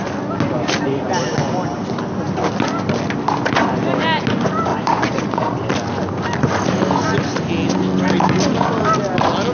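Basketball bouncing on an asphalt court, a string of sharp, irregularly spaced bounces, with faint players' voices in the background.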